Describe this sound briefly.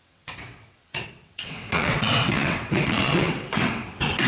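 Caulking mallet striking a caulking iron, driving oakum into the plank seams of a wooden hull.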